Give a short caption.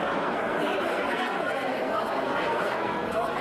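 Many voices talking over one another in a steady, loud hubbub of crowd chatter.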